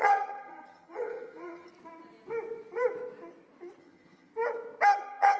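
A dog barking repeatedly: about eight short, high-pitched barks in uneven groups.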